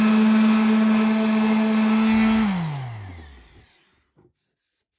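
Bauer random orbital sander running steadily against the wooden stair tread, then switched off about two and a half seconds in, its hum falling in pitch as the pad spins down to a stop.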